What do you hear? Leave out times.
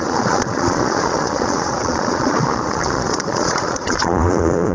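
Sea wind and surf on the microphone.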